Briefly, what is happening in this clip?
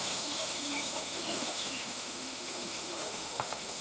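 Fish pieces sizzling as they fry in hot oil in an iron kadai: a steady hiss, with a few light clicks.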